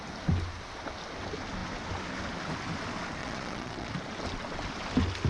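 Fast, choppy river water rushing and splashing around a canoe's hull, with a few dull thumps on the canoe, one about half a second in and two close together near the end.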